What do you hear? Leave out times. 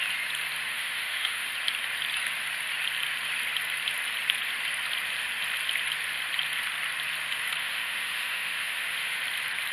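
Water from a garden hose running steadily into a plastic watering can, an even splashing hiss with scattered small drip ticks.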